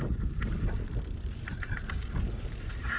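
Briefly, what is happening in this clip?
Wind buffeting the microphone over the rumble of a bicycle being ridden, with many sharp clicks and rattles.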